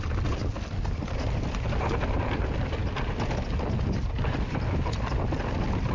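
Mountain bike riding down a dirt trail: tyres rolling over the ground and the bike rattling with many small clicks, under a steady low rumble of wind on the microphone.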